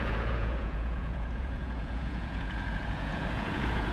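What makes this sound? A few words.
4x4 vehicle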